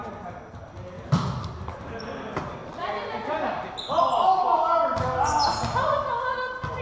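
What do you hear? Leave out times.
Volleyball being played in an echoing gymnasium: repeated short thuds of the ball being struck and hitting the wooden floor.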